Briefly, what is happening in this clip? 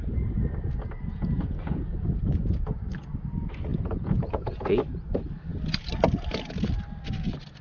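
Water lapping against the hull of a small wooden outrigger boat, over a steady low rumble.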